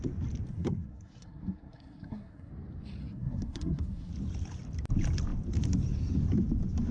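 Wind buffeting the microphone and water slapping against a kayak hull, a steady low rumble with scattered small clicks and knocks. It grows louder about four and a half seconds in.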